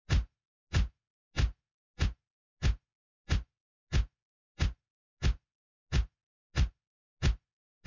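A run of punch whacks, one about every two-thirds of a second, twelve in a row, evenly paced with dead silence between them: birthday punches landing on the arm, one for each year of an 18th birthday.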